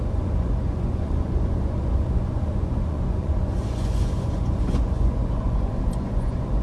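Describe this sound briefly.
Steady low rumble of a car idling in stopped city traffic, heard from inside the cabin.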